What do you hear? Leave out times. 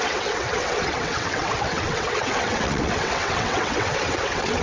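Pond water rushing and churning through a breach cut in a beaver dam as it drains: a steady, noisy rush of flowing water.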